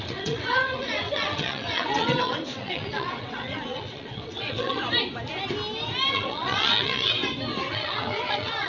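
Many girls' voices shouting and calling out over one another as players in a captain ball game, a continuous overlapping babble of high calls with no clear words.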